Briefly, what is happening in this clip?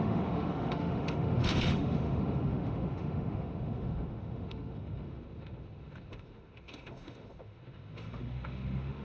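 Road noise inside a moving car.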